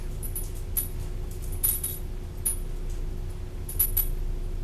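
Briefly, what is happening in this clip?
Small dog's metal collar tags jingling as it moves about: light, irregular metallic clinks, a few clustered ones louder, over a steady low room hum.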